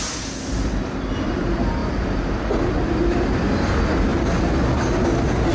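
New York City Subway R62 train on the 3 local running along the platform and picking up speed as it pulls out. Its wheels and traction motors make a steady rumble that grows louder, with a few rail-joint clicks in the second half and a brief hiss right at the start.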